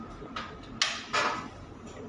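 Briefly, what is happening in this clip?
Electric bread-dough mixer kneading a batch of dough.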